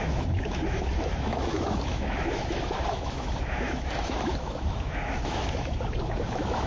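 Kayak being paddled, with soft paddle splashes and water sounds, over a steady low wind rumble on the microphone.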